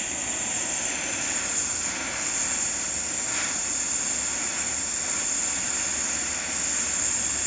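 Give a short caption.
Gas welding torch flame hissing steadily at a metal joint.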